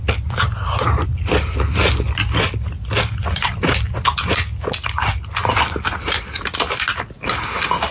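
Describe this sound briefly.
Close-up chewing of frosted corn flakes cereal in milk.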